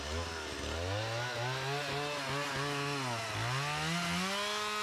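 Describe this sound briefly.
Chainsaw cutting through a fallen tree, running at high revs with its pitch sagging and recovering as the chain bites into the wood.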